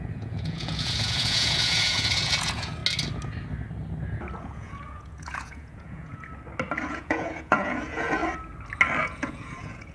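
Dry macaroni tipped into a pot of water, pouring and splashing for about two seconds. Then scattered knocks and clinks as a metal ladle stirs it in the aluminium pot.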